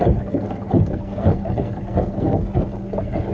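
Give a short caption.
Water lapping and slapping against the hull of a small boat under way on a lake, with frequent short splashes.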